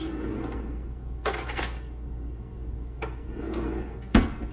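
Kitchen drawer pulled open and a metal spoon taken out, with a rattle of cutlery about one and a half seconds in, then a single sharp knock near the end as the drawer is pushed shut.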